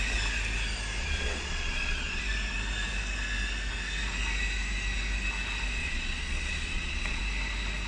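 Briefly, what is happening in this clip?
Drain inspection crawler's electric drive motors and gearing whining as it drives forward.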